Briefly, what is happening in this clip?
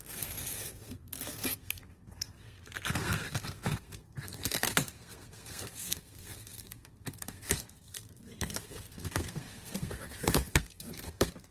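A large cardboard box being opened by hand: tape tearing and cardboard and packaging rustling and scraping in irregular bursts with scattered clicks.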